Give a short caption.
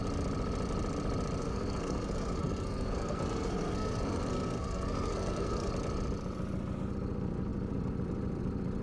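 Small outboard motor on an inflatable boat chugging steadily almost at idle, pushing the boat slowly at trolling speed.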